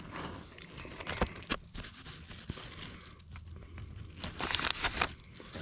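Fingers picking apart a crisp, fire-charred fish head on butcher paper: the skin and small bones crackle, and the paper rustles. There is a denser burst of crackling about four and a half seconds in.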